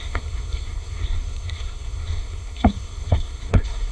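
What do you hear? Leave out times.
Scattered, uneven footsteps and light knocks of a walker on a dirt trail, over a low rumble.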